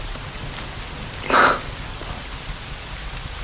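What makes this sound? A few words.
ambience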